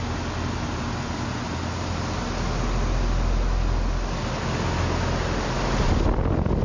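Comfort-Aire central air conditioner condenser running close up, with a second outdoor unit beside it: a steady rush of air from the condenser fan over a low electrical hum. A deeper rumble swells about two and a half seconds in and again near the end.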